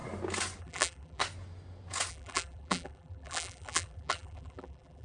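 Unloaded Nerf Zombie Strike Doominator blaster being primed and worked repeatedly: about a dozen sharp plastic clacks and snaps from its pump and rotating barrel mechanism, whose action feels super tight.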